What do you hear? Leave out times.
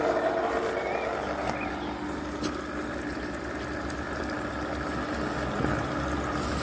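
Intex cartridge filter pump.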